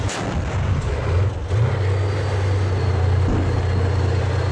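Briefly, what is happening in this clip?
Tracked battle tank on the move, its engine running with a steady deep drone under heavy noise.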